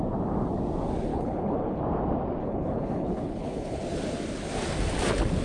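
Ocean surf breaking and foamy water rushing around in the shallows, heard close with wind rumble on the microphone. About four and a half seconds in, a brief sharper splash sounds, as water hits the camera.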